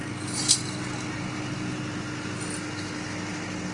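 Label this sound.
horn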